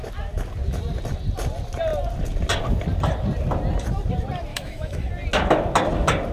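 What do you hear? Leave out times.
Indistinct voices of people talking, under a loud, uneven rumble of wind on the microphone.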